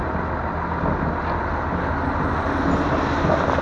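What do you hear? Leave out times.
The diesel engine of a BMY M925A2 6x6 military truck running as the truck drives, with a steady rushing of wind over the microphone on the hood.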